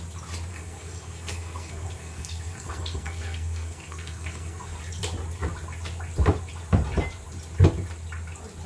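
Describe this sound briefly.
Kitchen water sounds with many small scattered clicks and clatter, over a steady low hum.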